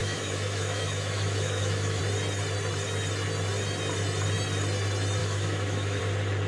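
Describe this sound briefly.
Indesit front-loading washing machine running steadily with a constant low hum.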